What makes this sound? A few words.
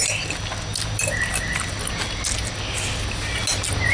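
fork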